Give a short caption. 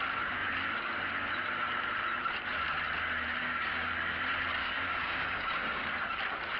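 Off-road vehicle driving fast along a dirt track, its engine running under load beneath a loud, steady rush of wind and road noise.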